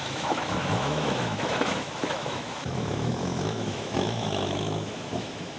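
Off-road 4x4 engine revving, its pitch rising and falling several times, with knocks and a low rumble.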